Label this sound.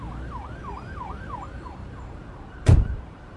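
street traffic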